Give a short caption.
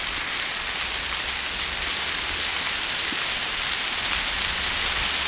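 Steady hiss of light rain falling on woodland leaf litter.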